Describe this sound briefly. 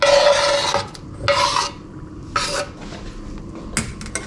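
Kitchen knife blade scraping diced ham across a bamboo cutting board into a metal mixing bowl in several strokes.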